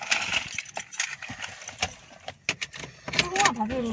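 Indistinct voices with scattered short clicks and knocks. A voice comes in more clearly near the end.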